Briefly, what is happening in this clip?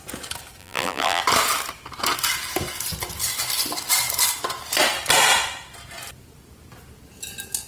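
Sequins and glitter being shaken out of a soda can and a plastic soda bottle onto slime in glass dishes. It comes as several bursts of rattling and clinking.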